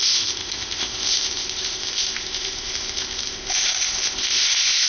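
Dumplings pan-frying in oil in a nonstick skillet: a steady sizzle with fine crackling and spitting. It grows louder from about four seconds in, as the dumplings are turned with chopsticks.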